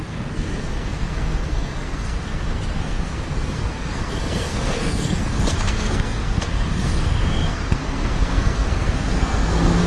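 City street traffic rumbling steadily, with a few short high beeps in the middle. Near the end a city bus pulls up alongside and its engine hum comes in, steady and low.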